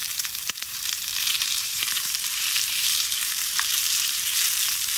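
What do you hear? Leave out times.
Food sizzling and spitting in a frying pan over a campfire.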